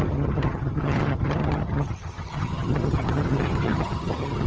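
Wind buffeting the microphone of a motorcycle riding at highway speed, with the bike running under the rush. The noise eases briefly about two seconds in.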